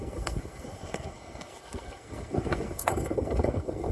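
Wind buffeting the microphone in gusts, with a few light knocks and clicks from the black plastic air-conditioner shroud being handled.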